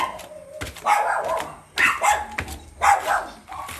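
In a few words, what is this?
dog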